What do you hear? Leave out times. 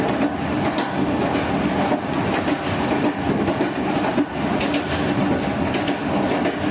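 Passenger train running at speed: a steady rumble of wheels on the rails with clickety-clack from the rail joints.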